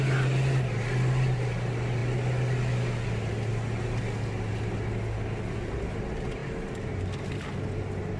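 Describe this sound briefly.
Toyota Land Cruiser's engine running under load on an off-road course, heard from inside the cabin, its pitch stepping up and down with the throttle.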